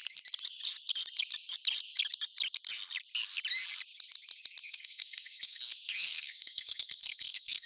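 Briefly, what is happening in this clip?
Swiftlet caller track: dense, rapid, high-pitched twittering and chattering of swiftlets, used as a lure sound to draw swiftlets into a nesting house.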